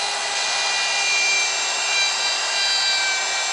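Electric router with a dovetail bit running at speed, making a light climbing pass across the face of a wooden drawer front: a steady motor whine over the hiss of the bit cutting wood.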